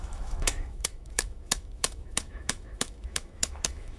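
Sharp, evenly paced clicks, about three a second, from a birch-twig broom being bound tight with wire and pliers.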